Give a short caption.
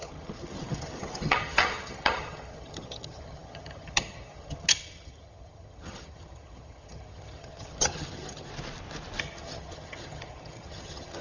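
Irregular clicks, taps and light knocks of metal parts and tools being handled while assembling a Creality CR-6 SE 3D printer's frame.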